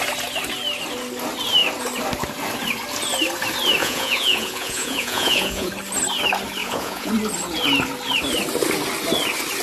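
Chicks peeping: short, high, falling calls, about two or three a second. Under them, water from a pipe spout splashes into a woven basket of rice being washed.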